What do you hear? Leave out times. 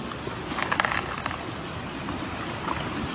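Cars moving slowly through mud and water on a wet road: a steady rushing wash of noise with a few faint ticks.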